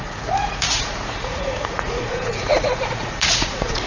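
Two brief swishes about two and a half seconds apart, over a faint, quiet outdoor background.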